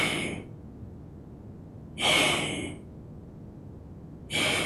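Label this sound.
breathing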